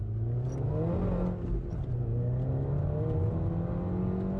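Turbocharged 2.0-litre four-cylinder of a 2008 Seat Leon Cupra, fitted with a bigger turbo, pulling hard under full acceleration. The revs climb for about a second, dip at a gearshift, then climb steadily again.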